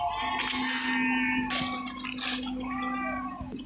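About three high, pitched bleats from a grazing flock of sheep and goats, each call bending up and down in pitch.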